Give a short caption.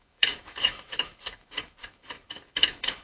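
Loosened steel lug nuts being spun off the wheel studs by hand, making a run of irregular light metallic clicks and ticks.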